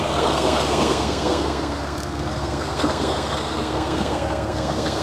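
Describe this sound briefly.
Small waves washing up and drawing back over a pebble shore.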